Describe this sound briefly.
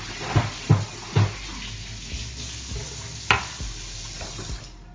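Water poured from a glass measuring cup into flour in a plastic mixing bowl.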